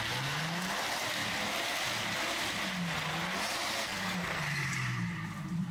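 Jeep Wrangler engine revving up and down under load while its tyres spin and scrabble in loose dirt and leaves, climbing out of a rut. The wheelspin is the kind that, one onlooker remarks, is where a locker comes into play.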